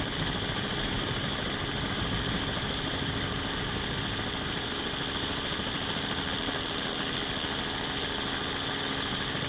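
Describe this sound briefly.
Steady, unchanging whine of the camera drone's motors and propellers, over a rough rumble of wind on the microphone.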